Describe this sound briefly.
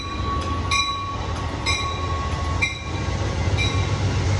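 Amtrak push-pull passenger train arriving at a station.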